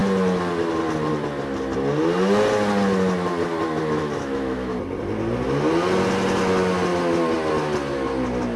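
1992 Johnson 48 HP two-stroke outboard engine running and being revved, its pitch falling and rising in about three slow swings, then dropping near the end. The owner says it is not quite running right and needs running in to clear up.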